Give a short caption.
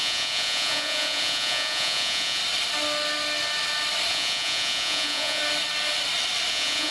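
CNC router spindle running at high speed while its cutter carves a relief pattern into a wooden board: a steady high whine and hiss, with a lower hum that comes and goes in short stretches.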